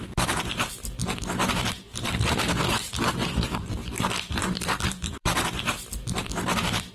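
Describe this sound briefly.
Pen scratching across paper in quick, irregular strokes, as in handwriting.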